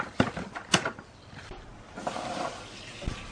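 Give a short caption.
Handling noise from a black metal equipment panel and the small switch and connector parts being fitted into it: a quick run of about seven sharp clicks and knocks.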